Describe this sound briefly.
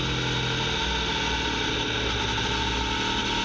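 Aprilia Tuono V4 R's V4 engine on a full titanium Akrapovic Evo exhaust with carbon fibre can, ridden at speed, its exhaust note falling and rising as the throttle is eased and opened.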